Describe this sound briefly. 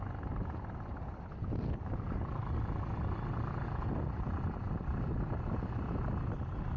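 Motorcycle engine running steadily while riding along at cruising speed.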